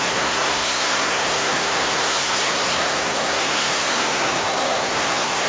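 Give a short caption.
Skydiving freefall wind rushing loudly over the instructor's camera microphone.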